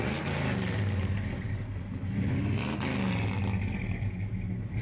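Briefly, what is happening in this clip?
1967 Chevelle SS's 454 cubic-inch big-block V8 revved again and again while parked.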